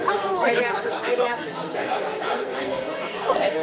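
Several people talking at once: overlapping conversations with no one voice leading.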